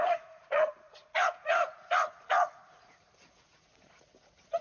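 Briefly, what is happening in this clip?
A pack of beagles, an older hound and several puppies, barking in short, repeated chops while trailing a rabbit scent. The barking comes in runs.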